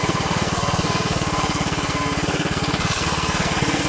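Tillotson 212cc single-cylinder engine of a mini bike running under way as it is ridden, a fast even beat of exhaust pulses through a home-built header pipe and muffler.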